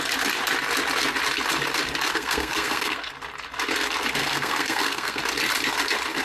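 Shaker cup of G Fuel powder and milk being shaken hard, a fast rattling clatter, in two bouts with a short break about three seconds in. The shaking is to dissolve the powder, which is slow to dissolve in milk.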